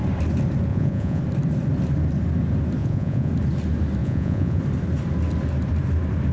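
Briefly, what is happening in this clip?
Tatra T3 tram (MTTE modernization) heard from inside while running along the track: a steady low rumble of the running gear and motors, with scattered faint clicks.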